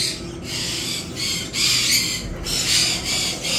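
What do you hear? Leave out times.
A flock of caged aviary birds squawking and chattering.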